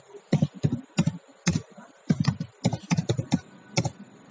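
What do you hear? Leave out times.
Computer keyboard typing: irregular keystrokes in quick runs with short gaps between them.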